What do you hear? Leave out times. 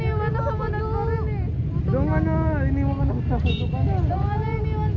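People talking in a lively conversation over the steady low rumble of street traffic with motorcycles.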